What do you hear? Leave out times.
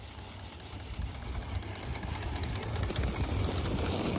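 A miniature 7.25-inch gauge ride-on steam locomotive and its riding cars passing close by, with a rapid mechanical running rhythm and wheel noise on the track.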